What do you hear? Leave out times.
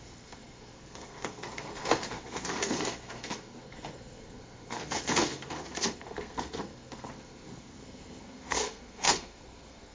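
A bag rustling and crinkling in irregular bursts as a cat plays in it, with short pauses between flurries.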